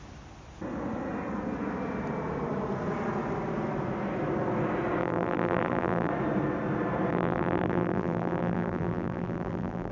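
Airplane engine drone, a steady pitched hum that cuts in suddenly about half a second in and holds with a slight drift in pitch.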